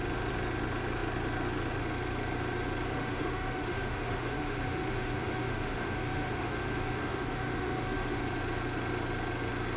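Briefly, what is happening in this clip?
16mm film projector running: a steady mechanical whir and hum.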